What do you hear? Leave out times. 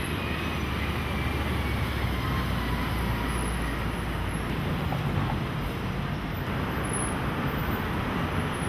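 City street traffic.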